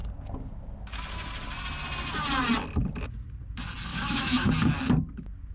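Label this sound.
impact driver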